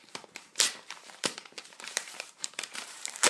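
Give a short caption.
Paper packaging crinkling and rustling in irregular bursts as it is opened and unfolded by hand.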